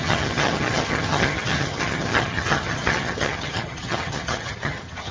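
Audience applauding: many people clapping densely and steadily, starting all at once.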